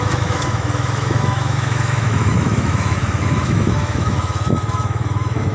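Small motorcycle engine running steadily at low speed, a continuous low drone with road and air noise over it.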